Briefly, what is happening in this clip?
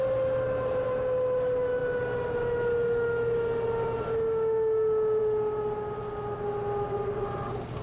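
Inside a 2004 New Flyer DE60LF hybrid articulated bus with an Allison EP50 hybrid drive and Caterpillar C9 diesel.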